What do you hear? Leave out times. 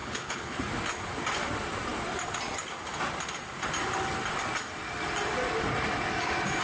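Automatic ultrasonic bottle washing machine running: continuous mechanical clatter and hiss.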